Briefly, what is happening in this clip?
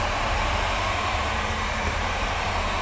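Electric heat gun running steadily, a constant airy rush over a low hum, as it heats the headlight to soften the glue holding the lens.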